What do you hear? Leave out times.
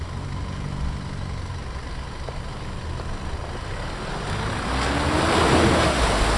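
Off-road 4x4 SUVs driving one by one through a shallow stream. The engines pull under load and grow louder as each vehicle comes close, with water splashing around the tyres as they pass.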